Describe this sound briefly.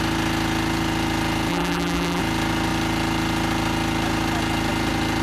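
Portable 5 kVA diesel generator set starting.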